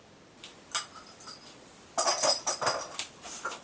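Clear plastic cupping cups and equipment being handled: a sharp click about a second in, then a quick run of hard clinks and clatter that is loudest just after the two-second mark and tails off near the end.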